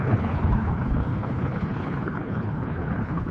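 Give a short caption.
Steady outdoor rumble of wind on the microphone and distant motors.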